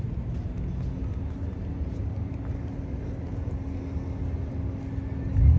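Outdoor city background of road traffic: a steady low rumble with a faint steady hum, and two loud low thuds near the end.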